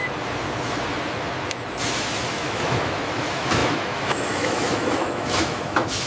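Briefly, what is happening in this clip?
Automated warehouse machinery running: a steady low hum under frequent short clanks and air hisses.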